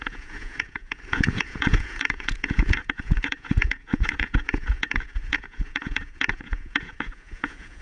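A dog running through snow: a fast, irregular patter of paw strikes and crunches.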